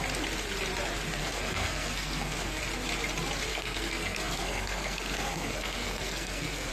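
Steady, dense rattle of many small plastic LEGO balls clicking against each other and against the moving LEGO Technic steps of a Great Ball Contraption step-lifter module, a continuous run of tiny clicks.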